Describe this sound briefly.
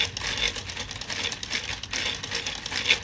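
Lego Technic 858 Auto Engines model, a three-piston plastic engine, turned by hand.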